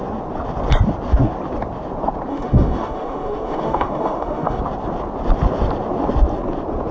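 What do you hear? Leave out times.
Mountain bike rolling over a rocky riverbed trail of loose stones: a continuous rumble of tyres on rock and gravel, broken by frequent sharp knocks and clatters as the bike jolts over stones, with wind buffeting the microphone.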